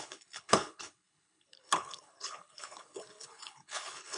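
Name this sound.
dog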